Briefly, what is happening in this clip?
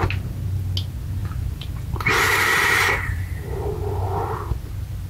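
A person vaping a freshly dripped e-cigarette.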